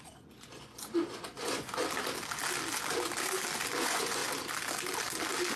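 A crinkly potato-chip bag being handled and rustled, in a quick run of crackles that starts about half a second in.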